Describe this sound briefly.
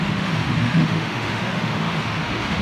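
OO gauge model trains running on the layout.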